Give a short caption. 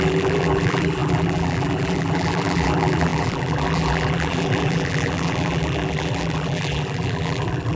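A pack of dirt modified race cars racing around the oval with their V8 engines running hard together.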